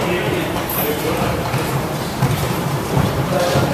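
Irregular knocks of a basketball bouncing and sports wheelchairs moving on a wooden sports hall floor during wheelchair basketball play, with players' voices in the hall.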